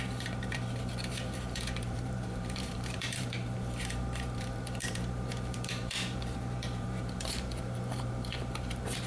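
Scattered small plastic clicks and scrapes as a thin tool pries at the snap-on plastic insulator cover over a garage door keypad's circuit board, with one sharper click about two-thirds of the way in. A steady low hum runs underneath.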